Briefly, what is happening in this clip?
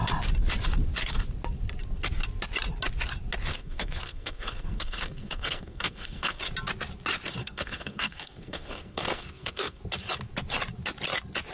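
Hand tool tapping and chipping at rock.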